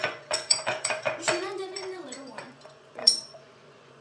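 Metal spoon stirring slime in a drinking glass, clinking against the glass: a fast run of clinks for the first second and a half, then one loud, ringing clink near the end.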